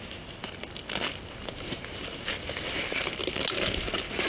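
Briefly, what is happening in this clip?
Twigs and leaves crackling and rustling as someone pushes through dense undergrowth, with irregular sharp snaps.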